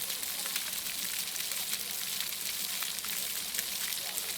Park Stary im. Księcia Józefa Poniatowskiego, Białystok, Polska - fontanny-Teatr Dramatyczny
fontanny na Placu Józefa Piłsudskiego przed Teatrem Dramatycznym im. Aleksandra Węgierki
województwo podlaskie, Polska, European Union, 7 May